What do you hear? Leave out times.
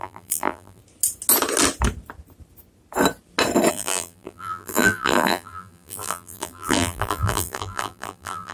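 Hard objects clicking and clinking as bonsai tools and a pot are handled, with a brief rustle.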